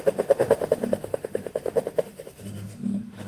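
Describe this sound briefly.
Graphite pencil shading on sketchbook paper.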